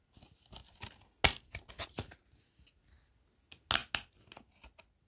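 Plastic DVD keep case handled and opened: a run of sharp clicks and crackles, loudest about one and a half seconds in and again about four seconds in as the case comes open.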